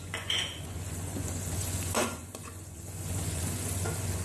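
Sliced onions sizzling in hot oil in an aluminium wok, stirred with a slotted metal spatula that clicks against the pan a few times.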